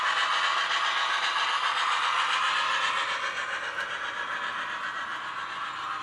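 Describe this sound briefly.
Model train running on its track: a C&O H-8 2-6-6-6 steam locomotive model and a string of metal and wooden freight cars rolling along, a steady clattering whir of wheels on rail.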